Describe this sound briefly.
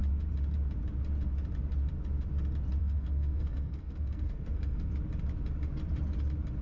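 Steady low rumble and hum of a freight locomotive heard from inside the driver's cab, unchanging throughout.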